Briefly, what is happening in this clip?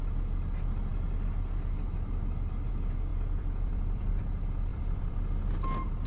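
Truck engine running at low speed, heard from inside the cab as a steady low hum.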